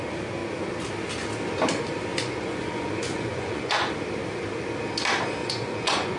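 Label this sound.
metal clamps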